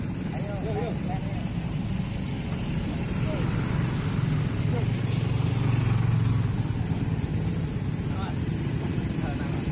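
A vehicle engine running steadily, growing louder about five seconds in and easing off again, with people's voices faintly behind it.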